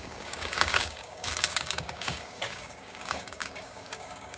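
Rustling and a few light clicks and knocks of hands turning an electric heater in a cramped space, thinning out after the first couple of seconds.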